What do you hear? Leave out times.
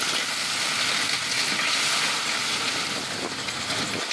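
Heavy diesel earthmoving machinery running under load: a low engine drone under a dense, steady hiss of working noise.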